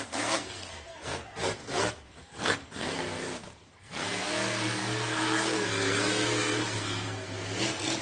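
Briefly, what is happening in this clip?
Monster truck engine revving hard in repeated surges, its pitch climbing and falling as the truck drives the dirt course, with several sudden cut-offs where the throttle is lifted.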